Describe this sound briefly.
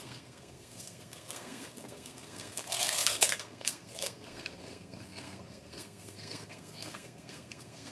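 Crunching bites into a puffed snack stick, with crinkling of its plastic wrapper.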